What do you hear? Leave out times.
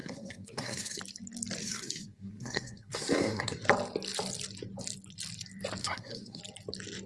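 Eating sounds: wet smacking and chewing of rice taken with thin, watery sour dal, many small irregular clicks and squelches.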